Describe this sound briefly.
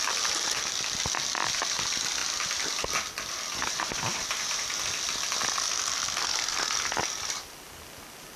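A beaded string dragged across a ceramic tile floor, hissing and rattling with many sharp clicks as the beads hit the tiles.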